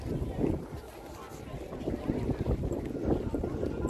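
Wind rumbling and buffeting on the microphone of a camera carried outdoors, with voices of people in the background.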